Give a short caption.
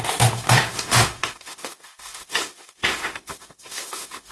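Hand cleaning of a surface: irregular rubbing and rustling strokes, with small clicks and knocks as things are moved and set down.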